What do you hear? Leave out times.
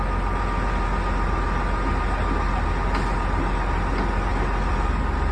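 Heavy rotator tow truck diesel engines running steadily to drive the boom hydraulics while lifting an overturned cement mixer truck, with a steady whine over the engine rumble.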